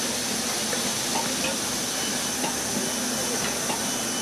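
Steam hissing steadily from the standing Royal Scot-class steam locomotive 46100.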